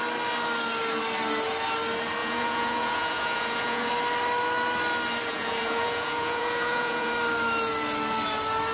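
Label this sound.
electric planer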